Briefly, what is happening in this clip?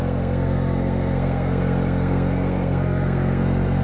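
Polaris four-wheeler (ATV) engine running steadily under throttle as it drives through snow, heard close up from the rider's seat.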